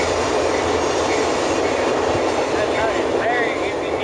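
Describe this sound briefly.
Amtrak passenger train led by an EMD F40PH diesel locomotive sounding its air horn in three long blasts.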